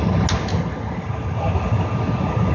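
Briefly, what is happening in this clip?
Steady cabin noise inside a CRJ-700 airliner standing at the gate before departure.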